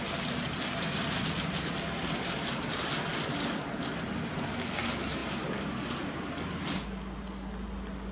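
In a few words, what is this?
plastic gloves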